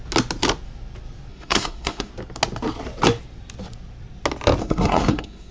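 Handling noise: irregular sharp clicks and knocks in three quick clusters, one at the start, one around one and a half to two and a half seconds in, and one near the end.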